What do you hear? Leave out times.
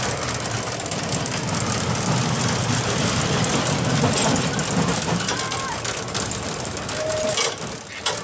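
Small roller coaster train running along its track.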